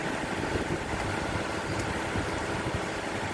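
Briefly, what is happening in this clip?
Steady rumble of a ship's engines and machinery.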